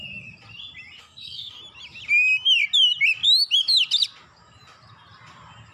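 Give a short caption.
Oriental magpie-robin (kacer) singing.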